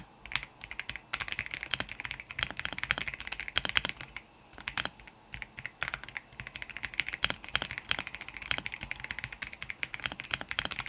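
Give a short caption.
Continuous typing on a Royal Kludge R75 mechanical keyboard fitted with lubed RK Brown tactile switches: a dense run of keystroke clacks, with a couple of brief pauses.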